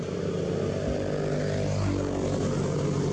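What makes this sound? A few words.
aircraft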